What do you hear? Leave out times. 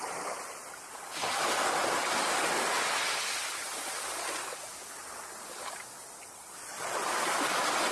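Ocean waves breaking and sliding up a beach.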